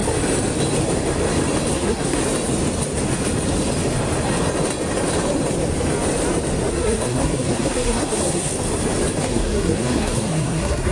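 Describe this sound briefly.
Norfolk Southern mixed freight train's cars rolling past at speed: a loud, steady rumble and rattle of steel wheels on the rails, with clickety-clack over the rail joints.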